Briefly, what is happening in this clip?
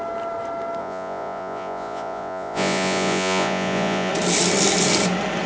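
Belt grinder running with a steady hum.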